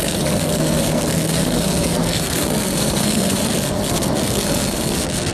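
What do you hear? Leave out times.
Yamaha Tracer motorcycle riding along at a steady pace, its engine running at an even pitch under heavy wind rush on the camera microphone.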